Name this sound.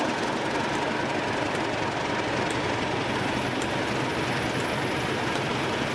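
diesel locomotive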